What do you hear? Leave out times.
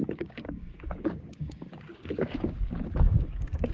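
Small waves lapping and slapping against the hull of a drifting jet ski, in irregular splashes and knocks.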